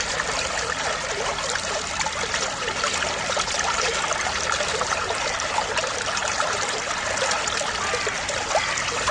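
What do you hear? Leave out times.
Mountain stream flowing steadily: an even rush of water, bright and with little low rumble.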